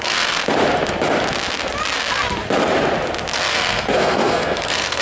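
Aerial fireworks going off in quick succession: four sharp bangs over a continuous crackle and hiss of burning stars.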